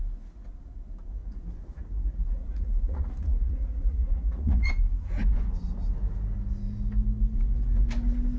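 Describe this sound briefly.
Traction motors and running gear of a JR East 189 series electric train, heard inside its motor car as it gets under way.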